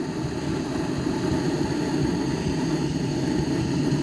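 Hand-held propane torch burning steadily, its flame giving a constant low rushing noise.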